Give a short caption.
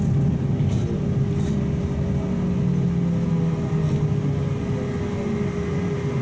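Interior ride noise of a Trolza-5265.00 Megapolis trolleybus under way: a steady electric-drive hum with a constant tone over road and body noise, and a few short clicks and rattles.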